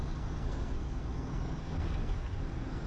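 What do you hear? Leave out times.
Cab of a 1989 Winnebago Superchief motorhome at freeway speed: its 7.4 L Chevy 454 big-block V8 running steadily under a constant din of road and wind noise.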